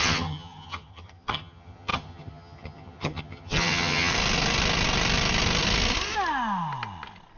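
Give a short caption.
Aircat 1870-P 1-inch-drive pneumatic impact wrench hammering lug nuts loose on dry truck-wheel studs, in three bursts. After each burst the air motor whines down, and the socket and nut clink in the pauses.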